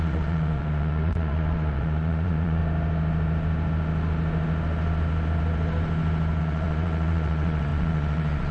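Engine of a river water bus under way: a steady low drone with an even hum.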